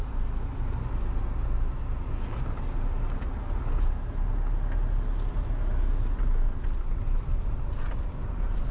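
Mahindra Thar's turbo-diesel engine running in four-wheel-drive low, heard from inside the cabin as a steady deep rumble while the SUV crawls over a dirt track, with a few light knocks.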